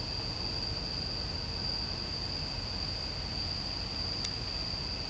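Steady night-time outdoor ambience: a continuous high-pitched insect trill, typical of crickets, over a low, even rumble. There is one faint click about four and a half seconds in.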